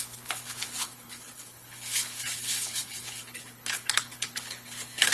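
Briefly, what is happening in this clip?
Paper cheese-sauce packet from boxed macaroni and cheese rustling and crinkling as it is torn open and shaken to pour the powder into the pot. Faint, scattered crackles over a steady low hum.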